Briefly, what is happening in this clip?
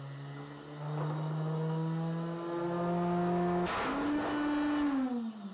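Router motor whining as it spins a vinyl record up to speed, the pitch rising in steps.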